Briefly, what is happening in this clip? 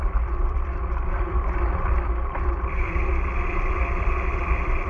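Mountain bike ride heard on a GoPro's microphone: steady wind rush and tyre noise, with scattered sharp clicks and rattles from the bike.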